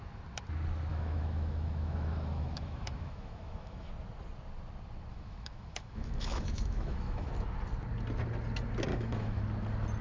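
Wind rumbling on the microphone in an aluminum jon boat. Over it come sharp clicks from a baitcasting reel and rod being handled, and a clatter of gear near the end as rods in the boat are reached for.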